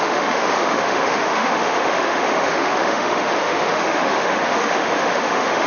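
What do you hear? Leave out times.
Fast, shallow mountain stream rushing and splashing over boulders: a steady, unbroken rush of water.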